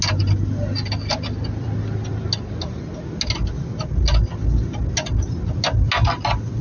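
Irregular light metallic clicks and taps of a socket wrench working on the connecting-rod bolts inside the open crankcase of a Yanmar TF160 single-cylinder diesel, over a low steady hum.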